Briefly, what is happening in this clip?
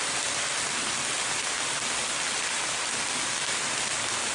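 Rain falling steadily, an even hiss with scattered small drop ticks.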